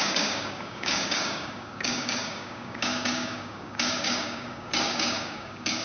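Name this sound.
percussion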